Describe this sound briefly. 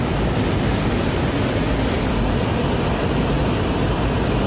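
A small waterfall cascading over boulders into a foaming pool: a steady, unbroken rush of white water.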